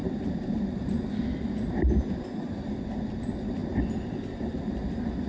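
Steady low rumble of indoor background noise, with one sharp thump about two seconds in and a lighter one about two seconds later.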